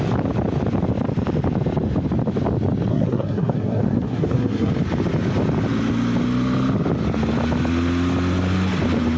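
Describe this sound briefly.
Benelli TRK 502 X's parallel-twin engine running under way, with wind buffeting the microphone.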